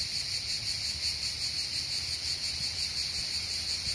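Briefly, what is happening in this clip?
Steady high-pitched chirring of insects, with a few soft low bumps.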